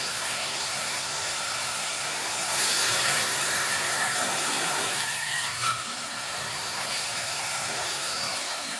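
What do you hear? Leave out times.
Circular saw mounted under a homemade saw table starting up and running with a steady whine.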